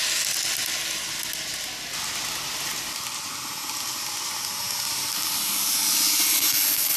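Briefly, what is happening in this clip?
N-gauge model train (a KATO ED79 electric locomotive pulling ten passenger cars) running on curved canted track. The small metal wheels on the rails make a steady rattling hiss full of fine rapid clicks.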